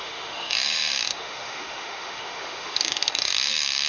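Fishing reel being cranked in two short spells of rapid clicking whirr, one of about half a second and then a longer one of about a second and a half that opens with a few separate clicks, as line is wound in from a snagged cast. Fast creek water rushes steadily underneath.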